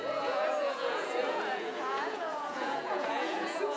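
Several people talking at once: indistinct, overlapping chatter of a small group.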